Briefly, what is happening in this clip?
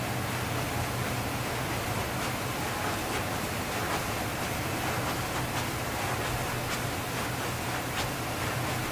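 Steady room-tone hiss with a faint low hum, broken by a few faint, short ticks.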